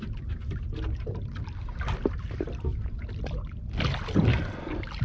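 Water sloshing and splashing against the side of a small fibreglass skiff, where a gaffed bluefin tuna is held at the surface, over a steady low rumble; a louder splash or scuffle comes about three and a half seconds in.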